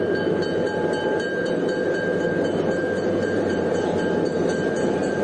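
Steady rumbling noise of a train running, with faint high ringing tones and light, rapid, even clicking over it.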